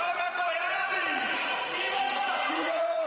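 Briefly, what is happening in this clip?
Handball game in a sports hall: the ball bouncing on the court amid players' voices.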